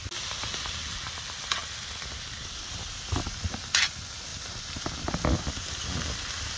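Chopped potato, onion and tomato sizzling as they fry in a titanium pan on a wood-burning stove, a steady hiss broken by a few sharp clicks and knocks, the loudest a little past halfway.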